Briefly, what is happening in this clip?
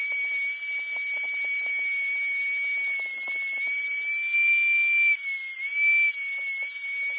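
Rotary tool running at high speed with a steady high whine that sags briefly now and then under load, as its small wheel works over the steel jaws of needle-nose pliers to clean them.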